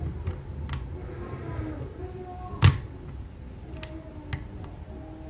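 Lock pick clicking against the pin tumblers of a mortise lock cylinder held under tension during single-pin picking: a few faint ticks and one sharper click about three seconds in.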